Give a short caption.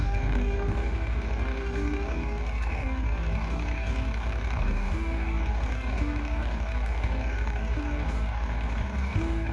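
Farm tractor's diesel engine running steadily under load as it pulls a tine cultivator through dry soil.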